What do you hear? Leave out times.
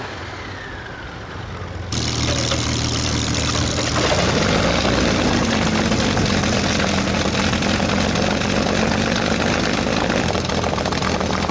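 Messerschmitt Bf 109's piston V12 engine running steadily at low taxiing power.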